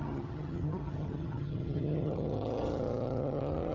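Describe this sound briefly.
High-performance car engines accelerating hard, the pitch climbing steeply and dropping back at each gear change.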